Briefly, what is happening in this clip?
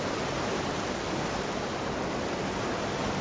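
Steady rush of water from a small waterfall on a rocky creek.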